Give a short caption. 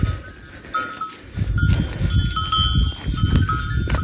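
Bells on a grazing flock of sheep clinking and ringing on and off.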